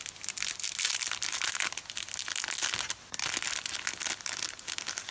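Plastic wrapper of a jewellery polishing cloth crinkling and tearing as it is opened and the cloth is pulled out, a dense run of irregular crackles with a few louder ones.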